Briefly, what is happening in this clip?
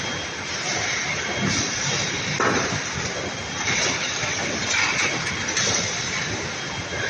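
Large automatic corrugated-box folder gluer running: a steady, dense mechanical clatter of rollers and belts as folded blanks feed through, with a few louder knocks.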